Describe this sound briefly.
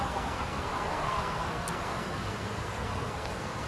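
Steady low rumble of vehicle engines and road traffic.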